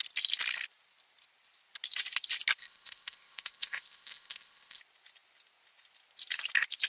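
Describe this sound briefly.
Stream water scooped up by hand and splashed onto the face and body, with dripping: three bouts of splashing.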